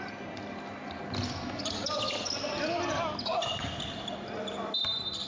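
Voices chattering in a gymnasium, with a basketball bouncing on the hardwood court a few times in sharp knocks.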